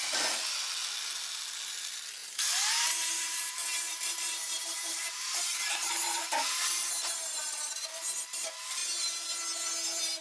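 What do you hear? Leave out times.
Electric angle grinder with an abrasive disc grinding the jagged cut edges of thin steel fender sheet metal, its motor whining at a steady pitch over the grinding noise.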